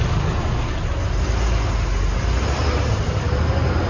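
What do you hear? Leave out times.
Heavy truck's diesel engine running steadily.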